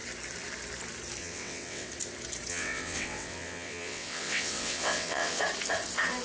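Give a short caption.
Eggs frying in a pan: a steady sizzle with fine crackles.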